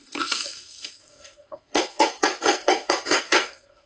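Diamond-painting rhinestones tipped from a bag into a small plastic tray: a soft rustling hiss, then a quick run of about nine sharp clicks, about five a second, as the last stones are shaken out of the bag.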